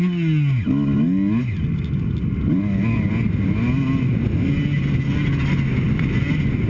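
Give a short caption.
Kawasaki KX two-stroke motocross bike engine revving hard and easing off again and again as it is ridden round a dirt track.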